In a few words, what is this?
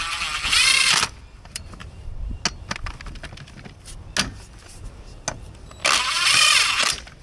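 impact wrench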